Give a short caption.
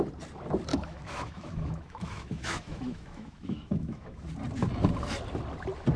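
Wind buffeting the microphone and water rushing along the hull of a 1985 Hobie Holder 14 under sail, a steady rumbling hiss. Scattered clicks and knocks come through at intervals.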